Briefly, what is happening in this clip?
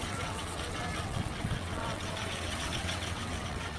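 Miniature steam traction engine running as it is driven across grass, with people talking nearby.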